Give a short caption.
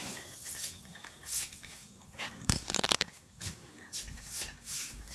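Small electric gear motor driving a handmade wooden toy locomotive, its wooden gears and wheels rattling and scraping as it runs along a wooden track.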